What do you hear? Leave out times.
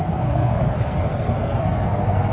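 Crickets chirping in a steady, high-pitched trill over a low, steady rumble.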